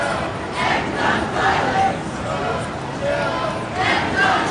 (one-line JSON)
{"title": "Times Square, New York, NY, USA - GAYS Against GUNS Protest March", "date": "2022-05-26 18:12:00", "description": "People with the organization GAYS Against GUNS chant \"Guns Kill...End Gun Violence\" as they march to Father Duffy Square in Times Square to protest gun violence in the United States. Cloudy ~70 degrees F. Tascam Portacapture X8, X-Y internal mics, Gutmann windscreen, handheld. Normalized to -23 LUFS using DaVinci Resolve Fairlight.", "latitude": "40.76", "longitude": "-73.99", "altitude": "33", "timezone": "America/New_York"}